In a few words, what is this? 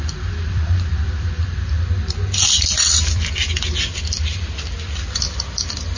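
scissors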